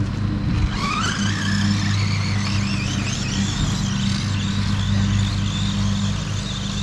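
Remote-control truck's electric motor whining as it is driven across the lawn. The whine starts about a second in and rises and wavers in pitch with the throttle, over a steady low hum.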